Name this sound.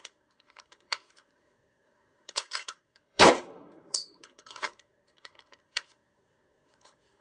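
pistol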